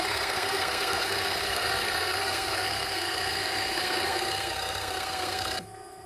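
Drill press boring into a walnut mallet head: the motor runs on steadily as the bit is plunged back into the wood and cuts. It stops abruptly about five and a half seconds in.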